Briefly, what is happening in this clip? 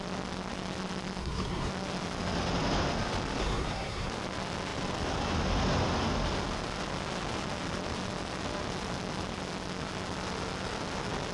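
A dense, loud wall of noise from dozens of overlaid, sped-up video soundtracks blurring into a jet-engine-like roar.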